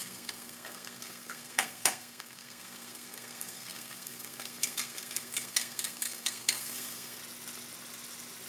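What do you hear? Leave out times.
Beaten egg and tuna frying in a wok with a steady sizzle.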